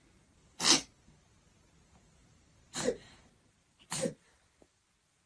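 Three short, sharp sneezes a second or two apart, the last two close together.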